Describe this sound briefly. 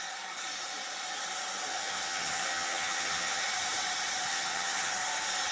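Steam locomotive standing and blowing off steam.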